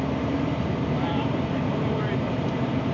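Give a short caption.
Steady engine drone of emergency vehicles and rescue equipment running at a crash scene, with rescue workers talking in the background.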